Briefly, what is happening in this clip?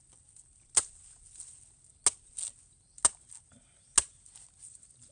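A blade chopping into a young coconut to open it.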